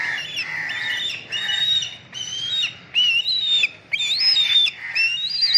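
Birds calling: crows cawing and a black kite giving a run of short, high whistled calls that rise and fall, about one every half second to a second, growing louder toward the end.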